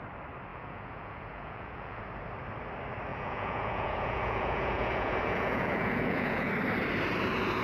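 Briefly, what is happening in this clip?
Boeing 787 Dreamliner's Rolls-Royce Trent 1000 jet engines at takeoff thrust, heard as a steady, distant rumble during the takeoff roll.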